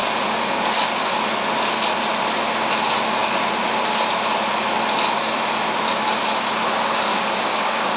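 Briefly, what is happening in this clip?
Steady mechanical running of a wood-chip fuel receiving system, with screw augers turning in the chip bin while a delivery truck unloads, and a few faint ticks and rattles.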